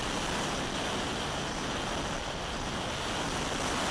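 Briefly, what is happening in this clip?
Loud, steady wind rush from the airflow over the onboard camera's microphone on a radio-controlled plane diving, its airspeed building from about 20 to 45 mph.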